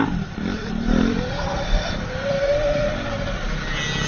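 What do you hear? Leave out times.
Sur-Ron electric dirt bike being ridden hard over a dirt motocross track: the electric motor's whine rises and falls with the throttle, over drivetrain and tyre noise and knocks from the bumps.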